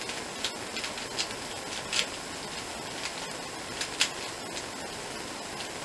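A 3x3 Rubik's cube turned quickly by hand, its plastic layers clicking at irregular intervals, a dozen or so sharp clicks over steady hiss, the loudest about a third and two thirds of the way through.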